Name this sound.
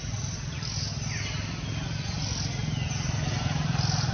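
engine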